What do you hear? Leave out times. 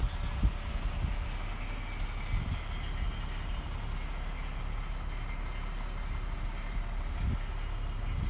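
Freightliner M2 106 medium-duty diesel truck idling steadily, with wind buffeting the microphone in irregular gusts.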